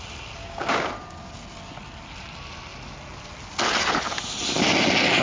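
A ground fountain firework catching about three and a half seconds in: a sudden loud hiss of spraying sparks that swells louder a second later and keeps on. A brief sharp sound comes about half a second in.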